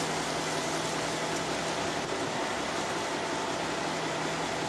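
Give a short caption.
A 980 self-propelled forage harvester with a 12-row head chopping corn for earlage: a steady, dense rush of engine, cutterhead and crop flow.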